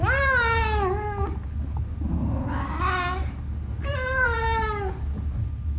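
A cat meowing three times, each meow about a second long. The first rises and then falls in pitch, and the last two slide downward, over a steady low hum.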